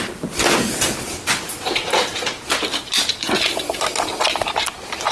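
Scattered light taps, knocks and rustles from someone moving through a room and handling things, mixed with handling noise from a hand-held camcorder.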